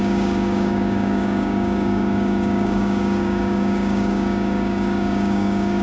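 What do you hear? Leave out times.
Hot-air rework station blowing on a surface-mount chip: a steady hum made of several held tones, with a faint airy hiss over it.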